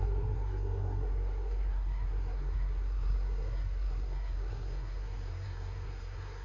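BMW N54 twin-turbo 3.0-litre inline-six idling steadily just after start-up on fresh oil, heard from the exhaust; it gets a little quieter near the end.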